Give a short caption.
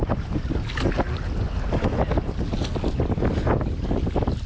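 Wind buffeting the microphone in a heavy low rumble, over water splashing and lapping against the hull of a small outrigger canoe moving across a lake.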